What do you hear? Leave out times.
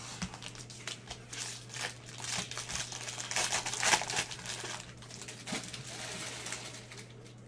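Foil wrappers of 2020 Bowman Draft baseball card packs crinkling and tearing as a cardboard box is opened and the cards handled.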